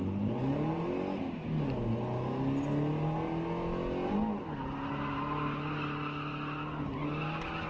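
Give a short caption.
FSO Polonez drift car with a Rover 1.6 engine, heard from inside the cabin while drifting: the engine revs rise and fall through the slides.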